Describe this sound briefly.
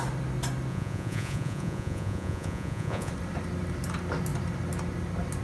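Dainichi DLG-SHB engine lathe running with its spindle turning at 400 rpm, a steady geared hum from the headstock.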